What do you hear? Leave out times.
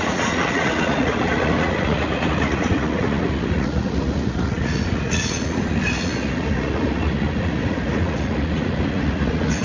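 Freight train cars rolling past: a steady rumble of steel wheels on rail, with brief high-pitched wheel squeals now and then.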